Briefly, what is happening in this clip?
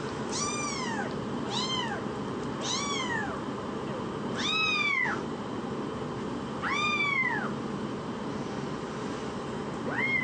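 Young tabby kitten mewing repeatedly.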